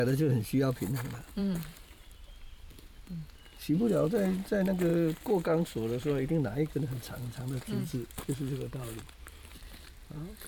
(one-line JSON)
{"title": "草楠濕地, 桃米里, Nantou County - Professor of ecology tour", "date": "2016-03-26 09:13:00", "description": "in the wetlands, Bird sounds, Professor of ecology tour", "latitude": "23.95", "longitude": "120.91", "altitude": "591", "timezone": "Asia/Taipei"}